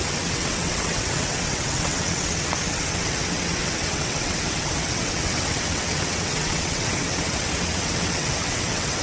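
Steady, even rushing noise with no distinct events, and one faint click about two and a half seconds in.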